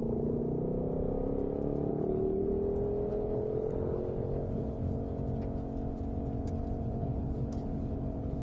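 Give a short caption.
Ford Shelby GT500's supercharged 5.2-litre V8 heard from inside the cabin under hard acceleration: the revs rise in a series of pulls, each ended by a quick upshift that drops the pitch.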